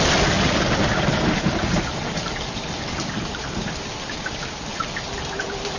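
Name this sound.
rain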